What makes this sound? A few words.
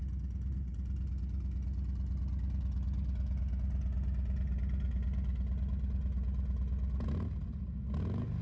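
motorcycle engine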